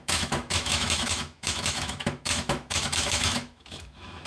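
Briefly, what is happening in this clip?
Triumph Tippa portable manual typewriter. Softer scattered clicks come first as a sheet of paper is wound into the platen.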